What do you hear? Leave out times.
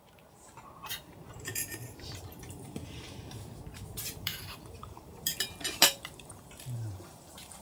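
A series of light, irregular clinks and knocks of utensils against dishes or cookware.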